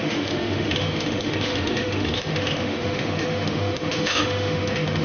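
Metal spatula clinking and scraping against a metal kadai with oil in it, the loudest clatter about three and a half seconds in, over a steady hum.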